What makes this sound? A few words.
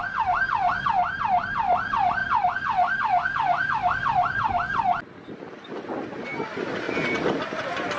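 siren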